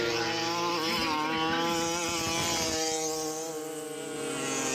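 Racing scooter engines running at high revs in a steady, buzzing whine. In the second half a second engine's pitch climbs as it speeds up.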